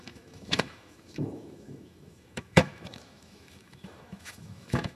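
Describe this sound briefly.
A few scattered sharp knocks and thumps from people moving about and handling things, about four in all.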